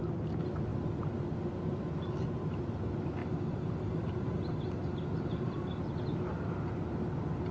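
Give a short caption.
Steady low machine hum with a few fixed low tones.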